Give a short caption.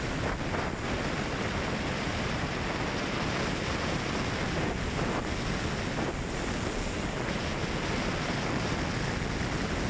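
Steady rush of airflow over a camera mounted on a gliding electric R/C sailplane, with the motor off and its folding propeller folded.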